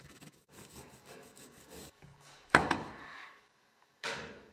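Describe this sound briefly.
A hand rubbing over the MDF panel of a speaker cabinet, in irregular scratchy strokes like hand-sanding.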